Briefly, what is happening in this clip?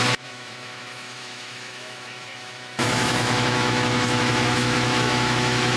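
Hot-air balloon being inflated: a steady loud droning.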